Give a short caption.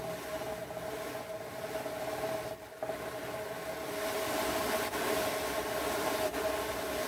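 Ashford drum carder cranked by hand, its carding drums turning with a steady rubbing whir as viscose fibre is drawn onto the large drum.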